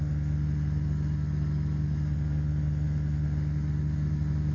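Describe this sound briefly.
Rotax 582 two-stroke engine and two-blade Warp Drive propeller of a Spectrum Beaver RX 550 ultralight running steadily in cruise flight, heard as a loud, even drone.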